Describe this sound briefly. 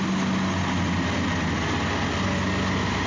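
Kubota DC70 combine harvester running steadily while harvesting rice, its engine giving a constant even drone.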